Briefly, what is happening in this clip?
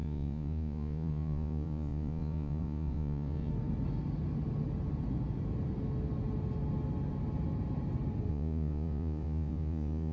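Steady cabin noise inside an Airbus A320 coming in to land: a loud low rumble of airflow and engines, with faint hums that drift slightly in pitch.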